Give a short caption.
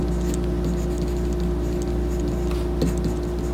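Everyman Grafton mechanical pencil writing on paper: faint lead scratching with small scattered ticks as letters are formed, over a steady low hum.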